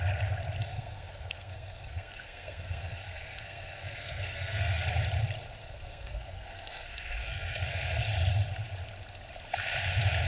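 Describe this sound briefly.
Shallow sea water heard from under the surface.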